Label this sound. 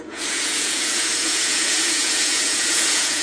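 hiss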